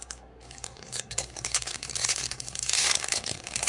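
Foil trading-card pack wrapper crinkling and tearing as it is opened and the cards pulled out: a run of crackles that grows denser and louder toward the end.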